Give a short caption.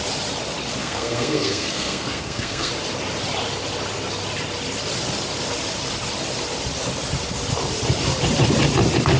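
A green plastic hand citrus juicer being worked over a lime: the lid is pressed and twisted down onto the ridged reamer, and the plastic grinds and clicks in quick rapid strokes.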